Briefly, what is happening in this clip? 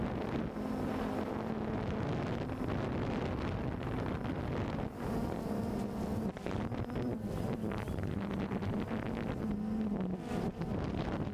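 Steady engine and rotor hum of the aircraft flying the camera, a held drone that wavers slightly in pitch, with wind rushing over the microphone.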